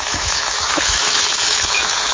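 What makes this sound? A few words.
frying meat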